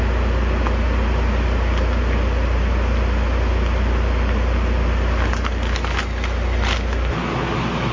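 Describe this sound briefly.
Steady machine drone with rushing air from the powder coating equipment.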